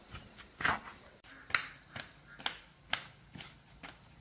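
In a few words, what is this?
knocks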